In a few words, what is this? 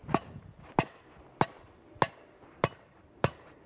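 log splitting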